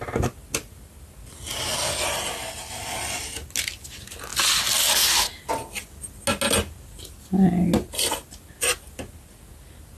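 Snap-off craft knife drawn along a steel ruler, slicing through a paper-collaged board on a cutting mat: a long, soft scratchy cutting stroke, then a shorter, louder one, followed by a few light clicks and taps.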